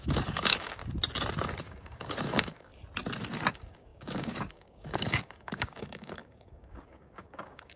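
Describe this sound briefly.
Prospector's hand pick striking and scraping into stony, gravelly ground with crunching rock.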